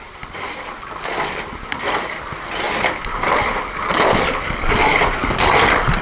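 Hot Wheels Sizzlers toy race car running on its plastic track: a mechanical rattle that swells and fades, growing louder toward the end, with a few sharp clicks.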